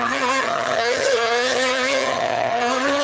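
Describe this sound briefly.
Honda RA108 Formula One car's 2.4-litre V8 revving hard, its pitch rising and falling again and again as it accelerates and slows.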